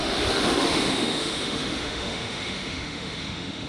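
Arrma Vorteks RC stadium truck's brushed 550 electric motor and drivetrain whining as it speeds off down the asphalt in its 50% throttle mode. The whine is loudest about a second in, then fades as the truck pulls away.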